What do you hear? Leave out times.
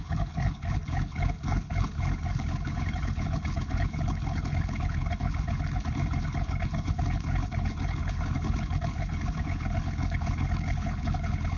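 A 502 big-block V8 marine engine in a sterndrive speedboat idling steadily, out of the water on its trailer, its exhaust leaving through the twin transom tips.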